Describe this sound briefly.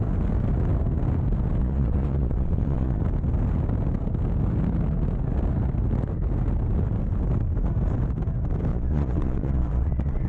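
Steady wind rush buffeting the microphone, over the low drone of an Indian Chieftain's V-twin cruising at highway speed.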